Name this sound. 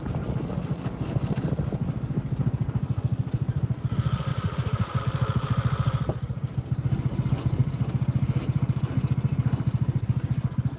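go-kart engine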